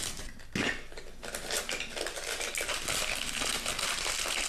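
Plastic packaging crinkling as it is unwrapped by hand: clear plastic wrap peeled off a collectible can, then a black plastic bag handled and pulled open. There is a steady run of crackling with one sharper crackle just under a second in.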